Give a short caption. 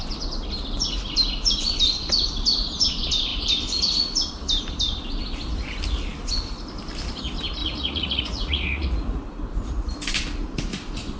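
Songbirds singing in repeated phrases throughout, over a steady low rumble.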